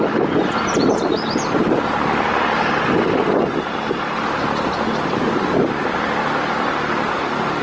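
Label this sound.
traffic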